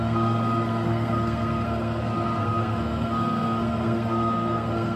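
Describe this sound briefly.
Caterpillar compact track loader reversing.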